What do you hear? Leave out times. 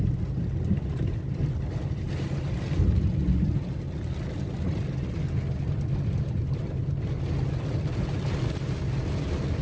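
Steady low rumble of a car driving through heavy rain, heard from inside the cabin: road and tyre noise with rain and wind against the car.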